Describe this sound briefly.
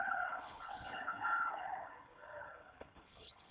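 Caged white-eyes (chim khuyên) calling and singing: about ten sharp, very high notes, each sliding quickly downward, scattered through the stretch over a softer, lower warbling chatter.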